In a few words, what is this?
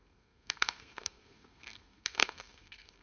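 plastic wrap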